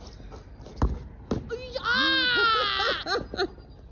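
A sharp, loud knock about a second in and a smaller knock half a second later, then a long, high-pitched cry from a girl that falls slightly in pitch, followed by a few short vocal sounds.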